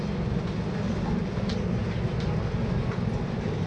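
Steady low rumble of indoor market ambience, with a few faint clicks.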